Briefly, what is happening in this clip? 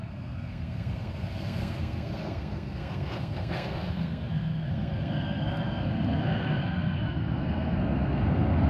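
Boeing 737 airliner landing: the jet engines' rumble grows steadily louder as it touches down and rolls out.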